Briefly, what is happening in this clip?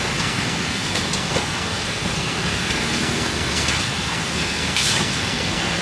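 Hot oil sizzling steadily in a deep fryer as pieces of meat fry.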